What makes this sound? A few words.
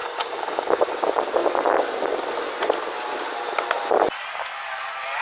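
wire brush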